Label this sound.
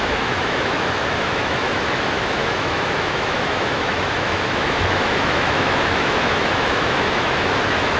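ambient noise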